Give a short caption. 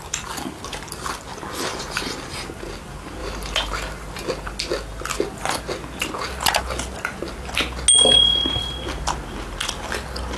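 Close-up eating sounds of two people eating with their hands: chewing and biting into fried fish and raw cucumber, with scattered small crunches and clicks.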